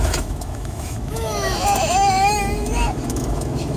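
Steady low rumble of a car interior, with a child's voice gliding up and down through the middle and a short click just after the start.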